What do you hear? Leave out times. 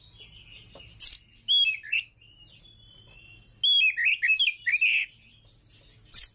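Oriental magpie-robin singing.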